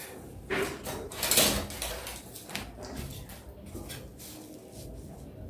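Pattern-drafting tools handled on fabric over a wooden table: two short scrapes about a half and one and a half seconds in, then fainter light taps and rubs as a tape measure is moved aside and a plastic curve ruler is set down on the cloth.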